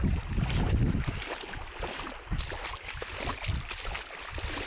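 Footsteps wading and splashing through shallow water in an irregular rhythm. Wind buffets the microphone for about the first second, then dies down.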